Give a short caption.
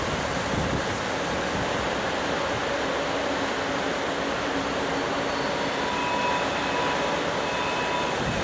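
Steady rush of a large, fast, silt-laden river, with gusts of wind buffeting the microphone.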